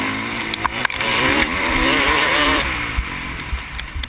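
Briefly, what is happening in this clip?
Motocross dirt bike engine heard from a helmet camera, revving up and down with the throttle over steady wind rush on the microphone.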